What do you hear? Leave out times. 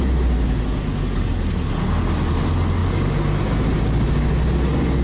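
Inside the cabin of a PAZ-32054 bus on the move: the ZMZ V8 petrol engine drones under steady road and tyre noise.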